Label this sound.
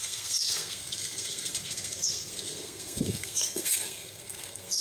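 bird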